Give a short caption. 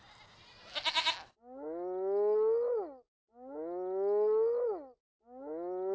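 A sequence of farm animal calls.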